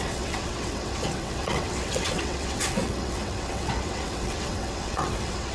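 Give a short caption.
Wooden spoon stirring a steaming pot on the stove, knocking against the pot now and then: a handful of short, sparse clicks.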